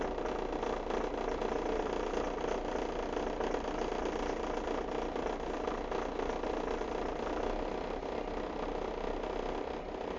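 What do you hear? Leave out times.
Scania K310 city bus heard from inside the cabin while driving: a steady diesel engine drone with a constant clatter of small rattles.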